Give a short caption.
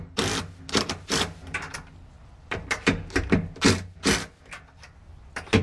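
Ratchet wrench tightening a nut onto a bolt through a steel trailer cross member: irregular clicks and knocks.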